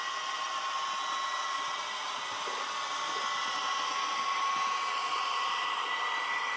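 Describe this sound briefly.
Steady whirring of model train motors and wheels running on a layout's track, with a constant high whine.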